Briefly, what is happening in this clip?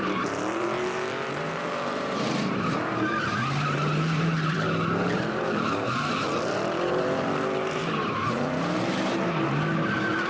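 A Fox-body Ford Mustang's engine revs up and down again and again while its rear tyres spin and squeal through donuts, the screech running steadily over the engine.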